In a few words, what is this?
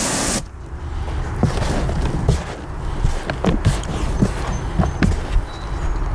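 water spray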